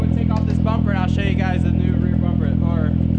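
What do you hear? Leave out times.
Nissan 240SX S14's engine idling steadily just after being started, with voices talking over it in places.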